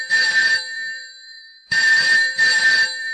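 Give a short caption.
Landline telephone ringing in a double-ring pattern.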